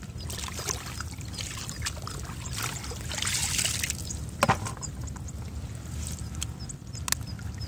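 Muddy water pouring and trickling out through a woven bamboo basket as it is scooped through a shallow rice-field puddle and lifted, loudest about three and a half seconds in. A couple of sharp knocks, the first about four and a half seconds in.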